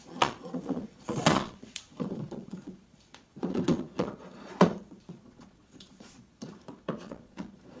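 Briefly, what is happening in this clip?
The lower handle of a Spear & Jackson electric lawnmower knocking and clattering against the mower's body as it is worked into its mounts.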